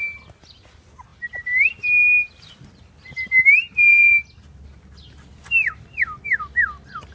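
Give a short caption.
Chocolate Labrador Retriever puppies, 19 days old, whimpering.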